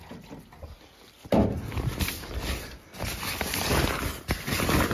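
Rustling and scraping of a canvas tarp being handled and pulled back, with a sharp knock about one and a half seconds in.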